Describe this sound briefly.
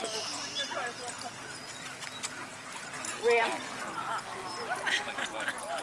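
Weimaraner dogs giving short high whimpers and yips.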